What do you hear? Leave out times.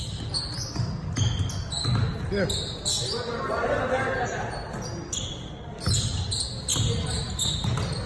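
Basketball game on a hardwood gym floor: the ball bouncing in repeated thuds, sneakers squeaking, and voices from players and spectators, all echoing in the large hall.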